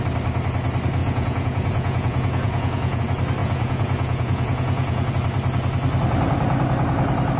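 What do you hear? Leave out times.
Motorboat engine running steadily with a fine regular pulse.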